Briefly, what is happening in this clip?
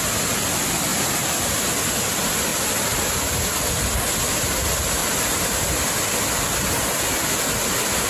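Wide curtain waterfall pouring over a long rock ledge and down through boulders.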